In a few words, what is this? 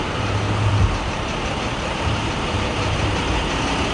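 truck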